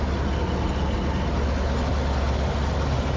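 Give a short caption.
Massey Ferguson 86 combine harvester working in the field, heard from the driver's seat: its engine and threshing machinery run steadily under load.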